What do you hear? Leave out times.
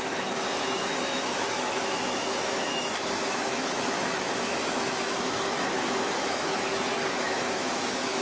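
CNC band saw running and cutting through a stack of wooden boards along a curved line: a steady, loud machine whirr.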